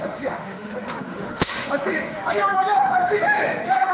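A single loud, sharp crack of a blow landing about one and a half seconds in, with a fainter smack just before it. Then men's voices resume.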